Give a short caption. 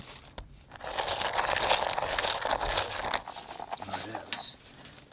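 Utensil clicking and scraping against a metal cooking pot as noodles are stirred.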